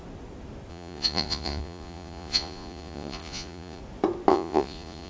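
Metal clicks and clinks from a Honda RA100E V10 piston and connecting-rod assembly being handled: a scatter of light clicks, then three sharper knocks in quick succession with a short ring near the end.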